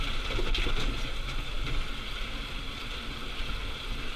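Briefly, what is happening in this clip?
Tractor running steadily as it drives along a dirt track, heard from inside the cab as a constant drone and hum.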